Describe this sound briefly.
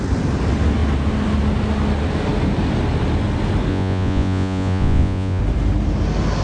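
Heavy truck diesel engine running steadily, a low engine hum under road noise.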